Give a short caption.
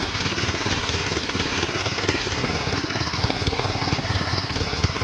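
Vehicle engine idling steadily, with the newly fitted alternator drive belt running on its pulleys after the replacement.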